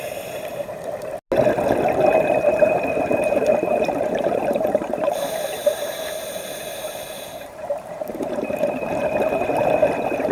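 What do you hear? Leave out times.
Scuba diver breathing through a regulator underwater: four long bubbling exhalations alternate with three shorter hissing inhalations through the regulator.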